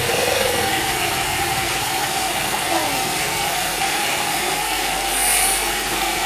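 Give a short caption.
Steady whirring hum of a small electric motor.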